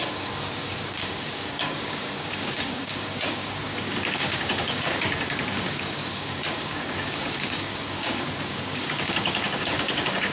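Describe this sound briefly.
Rotary bottle rinsing, filling and capping machine running.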